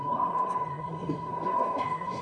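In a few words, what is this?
tone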